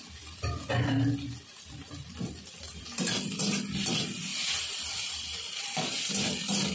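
Flat metal spatula scraping and knocking against a metal kadhai as potato pieces and onions are stirred, over oil sizzling. The sizzle grows louder from about three seconds in.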